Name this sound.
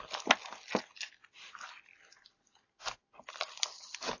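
slime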